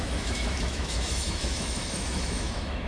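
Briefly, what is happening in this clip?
Loaded tank cars and covered steel-coil cars of a CSX manifest freight train rolling past: a steady, loud low rumble of wheels on rail.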